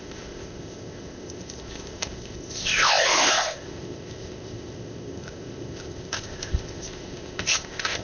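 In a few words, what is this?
tape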